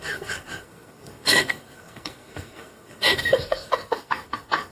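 Two women laughing hard in rhythmic bursts. There is a loud burst about one and a half seconds in and a longer run of laughter near the end.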